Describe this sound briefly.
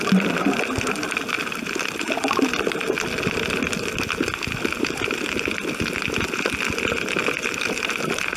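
Underwater sound while snorkeling over a reef: a steady watery hiss thick with tiny clicks and crackles, with muffled gurgling and sloshing.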